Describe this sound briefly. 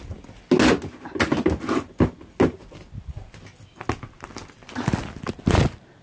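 Makeup items and their containers being put away by hand: a scattered run of clicks, knocks and thunks with rustling between them, and what sounds like a drawer being opened and shut.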